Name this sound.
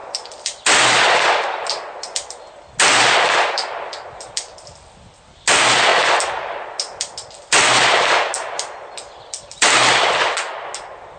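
pistol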